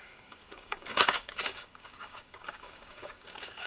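Trading cards and their foil wrappers being handled by hand: scattered short rustles and snaps, loudest just after a second in, with a few more near the end.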